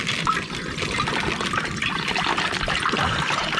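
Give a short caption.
Water being poured into a cooking pot, with small clinks and knocks.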